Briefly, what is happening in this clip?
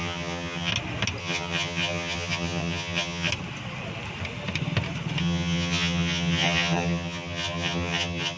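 Long kitchen knife chopping a tomato on a stall counter: runs of quick, sharp knocks of the blade striking the board.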